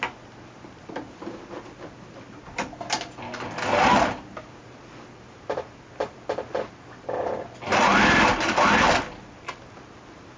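Electric sewing machine stitching in two short runs: a brief one about three seconds in and a longer one of about a second and a half later on, with small clicks in between.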